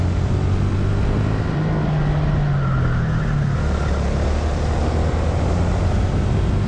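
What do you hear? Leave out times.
Onboard sound of a VT250 rental go-kart's engine running hard on track, its pitch rising and falling again and again as it accelerates down the straights and lifts for the corners.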